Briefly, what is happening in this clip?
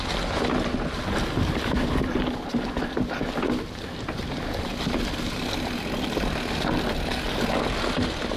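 Giant Trance 29 mountain bike riding over a leaf-covered dirt trail: tyres crunching through dry leaves, with frequent clicks and knocks from the bike over roots and rocks.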